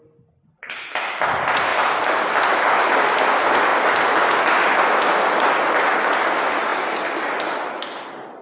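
Audience applauding: many hands clapping start about half a second in, stay steady, and die away near the end.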